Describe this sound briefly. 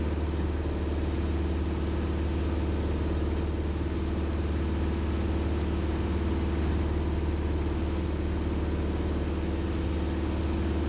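Single-engine Cessna's piston engine and propeller running steadily in flight, heard from inside the cabin.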